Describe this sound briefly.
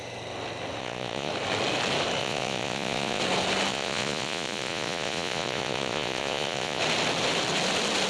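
A flock of geese honking repeatedly.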